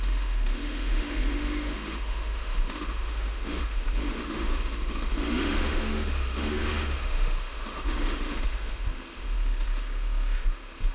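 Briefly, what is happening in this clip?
Dirt bike engine revving up and down over and over as it is ridden along a bumpy trail, with occasional knocks and rattles from the bike hitting bumps.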